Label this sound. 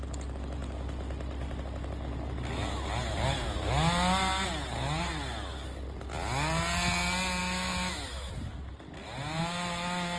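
chainsaw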